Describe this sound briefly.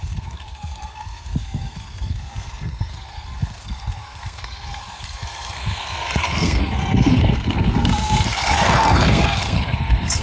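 Small remote-control toy car's electric motor whining as it drives on asphalt.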